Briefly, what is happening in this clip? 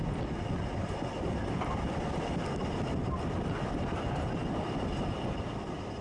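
BR Class 37 diesel locomotive hauling a train, heard from an open carriage window. First comes the steady running noise of the coaches on the rails.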